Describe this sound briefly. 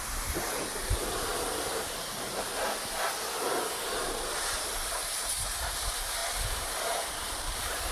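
High-pressure washer spraying water through its lance: a steady hiss of the jet striking the truck's wheel, wheel arch and body.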